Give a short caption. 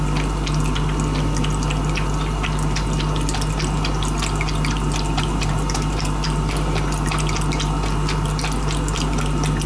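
Cat lapping water from a stainless steel bowl: a long, even run of small wet clicks from its tongue. A steady low hum lies underneath.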